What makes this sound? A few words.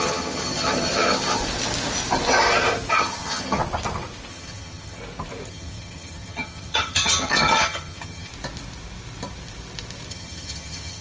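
frying pan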